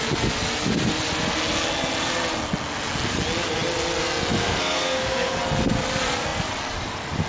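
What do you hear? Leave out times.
Mariner waterproof quadcopter's motors and propellers buzzing overhead, the pitch wavering up and down as it holds against gusty wind, with wind buffeting the microphone in short low thumps.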